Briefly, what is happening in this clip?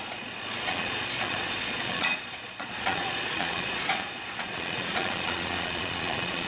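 Metal tool work at a car's rear brake hub.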